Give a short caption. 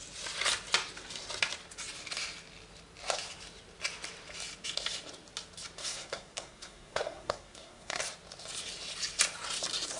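A sheet of white paper being folded and creased by hand on a wooden table: repeated crisp rustles and swishes, with scattered light clicks.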